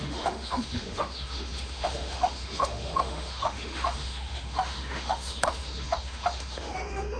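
Hens clucking in short irregular calls, two or three a second, over a rapid run of high, falling chirps, with a single sharp click a little before five and a half seconds in.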